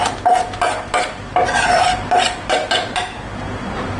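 Spoon scraping mashed banana out of a small metal bowl against the rims of stainless steel bowls: about ten quick scrapes and clinks over some four seconds, the steel ringing briefly after several of them.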